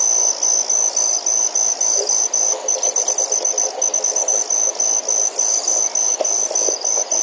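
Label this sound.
insect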